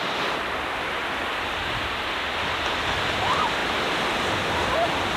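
Ocean surf breaking on a sandy beach: a steady rush of waves, with a few faint short high calls in the second half.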